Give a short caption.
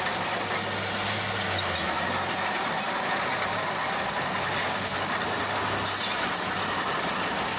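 Small Komatsu crawler dozer's diesel engine running steadily as it pushes a pile of dirt, with the clatter of its steel tracks.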